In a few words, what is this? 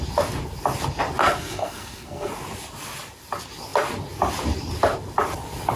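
clicks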